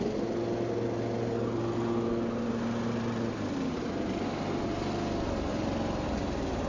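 Riding lawn mower's engine running steadily with the cutting deck engaged, a humming tone fading out about three and a half seconds in; the mower running and its deck working after a repair.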